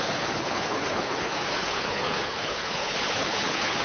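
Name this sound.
ocean waves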